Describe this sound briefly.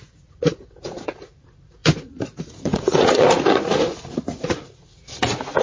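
Cardboard puzzle boxes being handled and moved about in a shipping box: a few light knocks.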